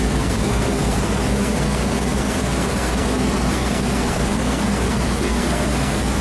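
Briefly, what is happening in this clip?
Steady hiss with a faint low hum: the room tone and noise floor of a desk microphone, with nothing else happening.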